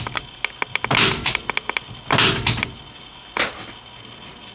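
Plastic-insulated Cat6 wires rustling and clicking as they are untwisted and straightened between the fingers: quick small ticks, with louder scraping swishes about once a second.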